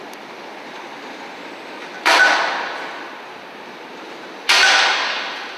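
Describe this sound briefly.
Suburban diesel multiple unit running slowly through the station junction, a steady rumble.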